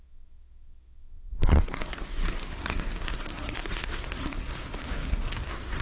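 Stylus playing a 1940s Wilcox-Gay Recordio home-recording disc at 78 rpm: a faint low hum, then a loud thump nearly one and a half seconds in, followed by steady crackle and hiss of the disc's surface noise.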